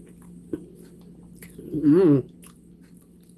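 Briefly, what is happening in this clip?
Close-up chewing of crispy fried chicken, with scattered sharp crackles of the fried breading as pieces are torn and bitten.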